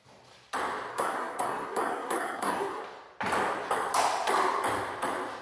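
Table tennis rally: a ping-pong ball clicking off the paddles and the table roughly every 0.4 s, each hit echoing in a large hall. There is a short break in the hits about halfway through.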